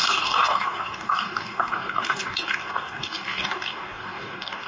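Milky rose sharbat poured from a glass jug into a stemmed glass, the liquid splashing as the glass fills, with scattered sharp clinks, most of them in the first second.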